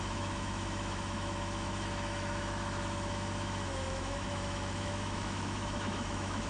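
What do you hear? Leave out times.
Gehl skid steer engine running steadily, with a steady whine over its low rumble that dips briefly a few times as the machine is worked.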